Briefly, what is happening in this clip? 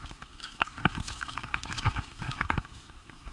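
Footsteps crunching through snow, an irregular run of short crunches and clicks.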